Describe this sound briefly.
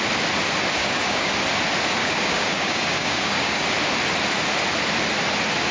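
Steady rain falling on leafy trees: an even, unbroken hiss.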